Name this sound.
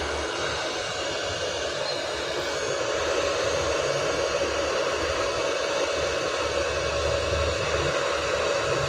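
hiss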